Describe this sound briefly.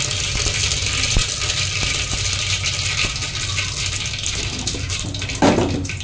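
Mustard seeds sizzling and crackling in hot oil as a dal tempering begins.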